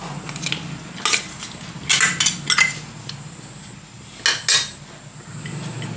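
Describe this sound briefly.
Steel ladle clinking against a steel bowl and an aluminium pressure cooker while washed dal is scooped into the cooker.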